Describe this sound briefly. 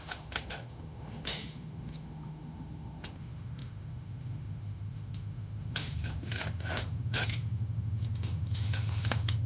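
Rabbit pelts being hand-sewn: a needle pushed and thread drawn through the dried hides, giving scattered sharp clicks and scratchy rustles.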